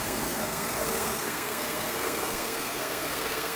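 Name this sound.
vacuum cleaner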